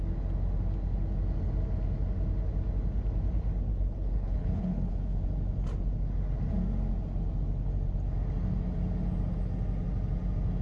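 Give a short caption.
A car being driven: steady engine and road noise.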